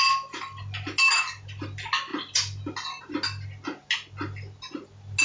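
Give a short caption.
Metal spoon clinking against a ceramic bowl as noodles are stirred and scooped: a handful of sharp clinks, each with a short ring, among quieter scrapes and taps.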